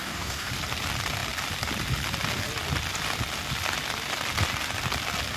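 Steady rain falling, an even hiss without a break.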